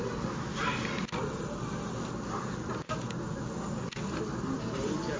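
Steady outdoor background noise with faint, distant human voices mixed in; no distinct animal call stands out.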